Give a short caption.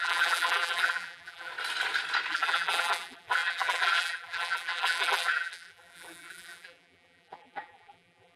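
Broken slate pencil pieces clattering and scraping against each other and the plate as hands scoop and rub them together.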